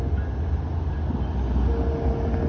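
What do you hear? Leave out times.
Steady low rumble of a WES diesel railcar (train 1001) pulling away from the station.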